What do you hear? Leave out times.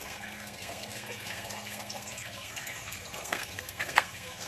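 Water running steadily.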